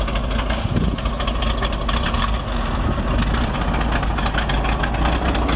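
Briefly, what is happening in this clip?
1968 Chevrolet C70 grain truck's engine idling steadily.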